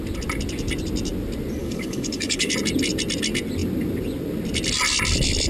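European goldfinch pecking among sunflower seeds in a metal feeder: light scratchy clicks as the seeds are shuffled and picked at. About four and a half seconds in, a louder burst of fluttering and scrabbling as more goldfinches fly in and land.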